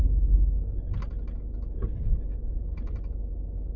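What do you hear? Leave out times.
Low rumble of a truck on the move, heard inside the cab, with a few short clusters of light clicks.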